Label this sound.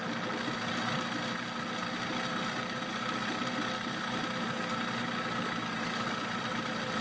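outboard motor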